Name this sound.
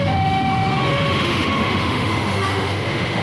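level crossing alarm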